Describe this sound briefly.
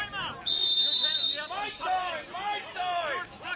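Players and spectators shouting and calling out during a football play.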